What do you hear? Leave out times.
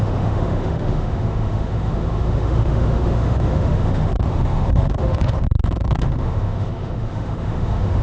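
Steady low engine and road rumble inside a semi-truck's cab while driving on the highway.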